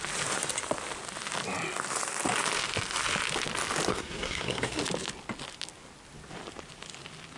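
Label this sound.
wheels on gravel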